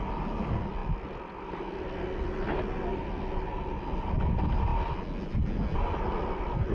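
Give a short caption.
Mountain bike being ridden over a rough trail, heard from an onboard camera: wind rushing over the microphone, the bike rattling over the ground and a steady whir.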